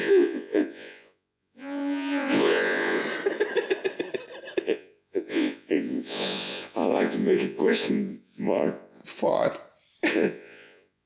Sound effects > Human sounds and actions
fart question mark sound funny tried by an full UNprofessional
i looked for a questionmark fart-sound but i only found one... so i tried to create one by myself, i totally failed, but: i hope it inspires others to create a nice questionfart which i can use for one of my fun-vids in which two persons talk with eachother by farts... ... likewise as me and a friend did many years ago in a lunchroom ( only 3 words each, of which my friend by accident started with a questionsound so i "had to" reply which was easy because i started laughing so my guts started to rumble anyway.... ) so: a questionmarkfart ends with a higher tone... > can somebody help me ? yes: with this "?fart" ... ... i know ya advise mental help alsio ... ha ha haha ha ha ... ha...
humor, funny, trials, laugh, trial-attempts, flatulation, voice, unprofessional, laughing, trial, stupid, attempt, attempts, trying, weird, fart, questionmark, gas, question, virgin